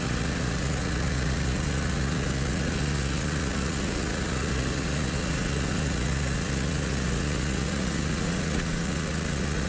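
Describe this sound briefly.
Toro GrandStand MultiForce stand-on mower's engine running steadily under load while it drives a front snow plow blade.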